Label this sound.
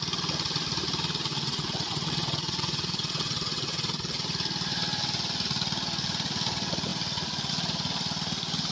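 ship engine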